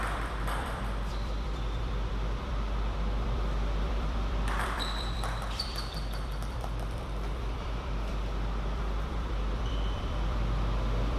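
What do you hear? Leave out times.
Table tennis ball clicking against the table and rubber-faced paddles in several short rallies: quick runs of sharp pings separated by pauses. A steady low hum runs underneath.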